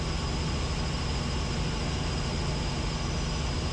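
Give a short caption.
Helicopter in flight: steady, loud rotor and engine noise, a low drone with a thin, steady high whine above it.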